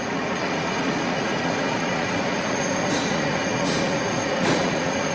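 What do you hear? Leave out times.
Kearney & Trecker vertical milling machine running.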